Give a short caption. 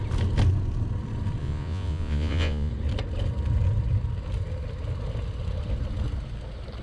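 Wind rumble and road noise from a bicycle on the move, picked up by a camera mounted on the bike.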